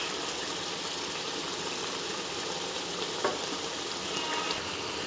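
Rohu fish pieces frying in oil and masala in a kadhai, a steady sizzle, with a couple of light taps partway through.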